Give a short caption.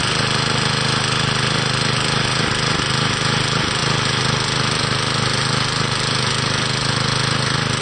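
Old garden tiller's small engine, retrofitted to run on propane gas, running steadily under load as its tines dig a row; it grows slightly fainter as the tiller moves away.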